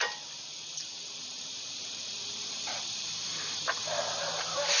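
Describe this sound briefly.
1930 Fairbanks-Morse Model Z, style C, 3 hp single-cylinder throttle-governed flywheel engine being started by hand crank: a few clicks.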